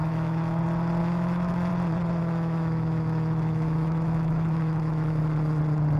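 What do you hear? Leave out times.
Suzuki GSX-R1000's inline-four engine running under load while the bike is ridden through corners, its pitch drifting gently up and down with the throttle.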